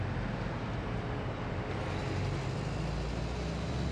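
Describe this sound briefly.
Diesel engines of a towed wood chipper and a Bobcat S160 skid-steer loader running steadily.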